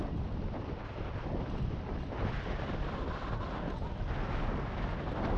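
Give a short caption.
Wind buffeting the microphone of a camera on a bicycle riding downhill, a loud, steady rush strongest in the low end.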